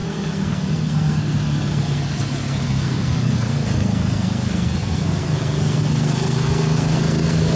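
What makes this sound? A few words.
vehicle engine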